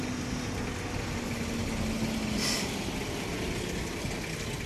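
Safari vehicle's engine idling steadily, a low rumble with a faint hum that drops a little in pitch about halfway through.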